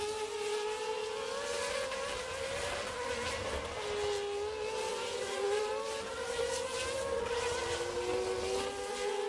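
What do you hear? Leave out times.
Engines of several single-seater formula racing cars running hard, their notes repeatedly climbing through upshifts and dropping again as the cars pass and move away around the circuit, several engines overlapping.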